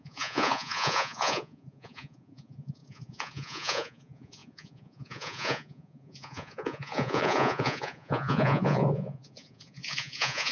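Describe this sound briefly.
Cardboard box of hockey cards being opened and its card packs pulled out and torn open: repeated bursts of crinkling and tearing wrapper and rustling cardboard, about six bursts with short pauses between.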